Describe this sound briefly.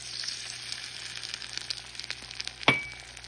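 Food frying in oil in a MyMini small electric skillet under a glass lid: a steady sizzle with a few sharp clicks.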